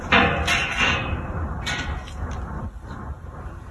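Brief rustling and scraping from a paper-streamer airflow test stick held against a ceiling supply diffuser, its streamers fluttering in the air the diffuser is blowing, which shows that the damper on that run is open. A few bursts come in the first two seconds, over a low steady rumble.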